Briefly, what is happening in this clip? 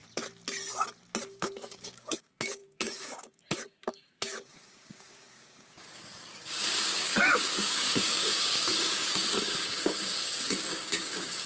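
A metal spatula knocking and scraping in an aluminium kadai of frying curry masala with tomatoes.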